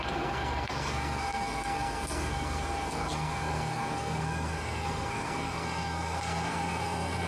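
Steady fan whir and hum of a running infrared BGA rework station, with a thin steady whine. A few light clicks come at about one, two and three seconds in.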